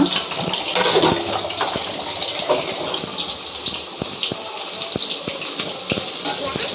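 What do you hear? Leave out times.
Chicken kebabs deep-frying in hot oil in a steel kadai: a steady, dense sizzle full of fine crackles, with a few sharp metal clinks.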